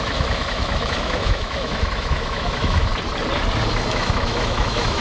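Fire truck's diesel engine running as the truck rolls slowly up close, with a steady low hum that grows stronger about three and a half seconds in.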